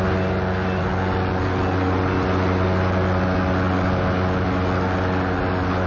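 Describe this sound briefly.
Ultralight aircraft's engine and propeller droning steadily in cruise flight, with wind rushing over the microphone in the open seat.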